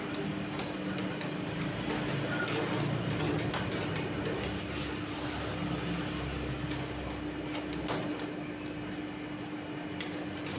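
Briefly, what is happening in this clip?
Rolled ice cream machine's refrigeration unit humming steadily while metal spatulas scrape and tap across its cold steel plate, spreading the ice cream mix.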